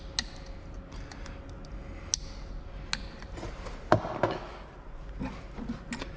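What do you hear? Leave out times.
Scattered metallic clicks and clinks as a splined shaft and a hand tool are worked at the centre of a Fendt 724 tractor's front wheel hub.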